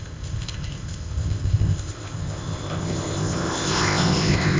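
A motor vehicle's engine running steadily, growing louder as it approaches, with a rising hiss of its passing about three and a half seconds in.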